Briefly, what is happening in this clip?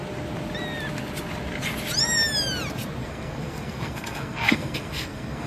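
Kittens mewing.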